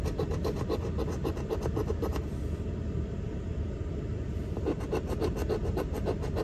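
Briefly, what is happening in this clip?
A coin scraping the latex coating off a scratch-off lottery ticket in quick, rapid strokes. The strokes come in several spells with short pauses between them. A steady low rumble runs underneath.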